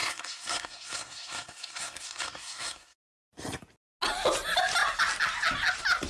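A person laughing: quieter, breathy snickers at first, then after a short pause loud laughter in quick bursts of about five a second that stops abruptly near the end.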